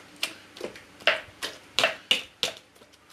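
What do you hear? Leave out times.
A thick-bottomed drinking glass knocking and clinking against a stainless steel tray as roasted eggplant, tomatoes and peppers are mashed with its base.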